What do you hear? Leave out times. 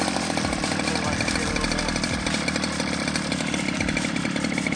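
Small two-stroke petrol engine of a 1/5-scale RC car idling steadily with a fast, even buzz while it is being tuned.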